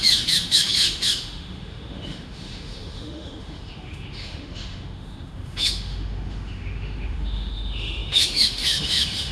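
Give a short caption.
Rose-ringed parakeets squawking: repeated short, shrill calls.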